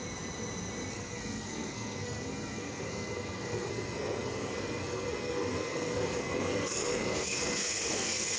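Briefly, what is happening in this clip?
Sm5 (Stadler FLIRT) electric commuter train pulling away from the platform, its traction motors whining and slowly rising in pitch as it gathers speed over a steady rumble.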